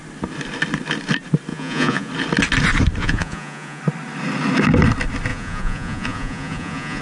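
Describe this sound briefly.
Knocks and rustling from handling the fish and tackle.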